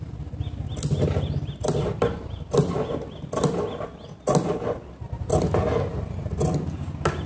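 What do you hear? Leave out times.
Large tailor's shears snipping small notches into a curved neckline seam allowance, clipping the fabric so the neck will turn cleanly.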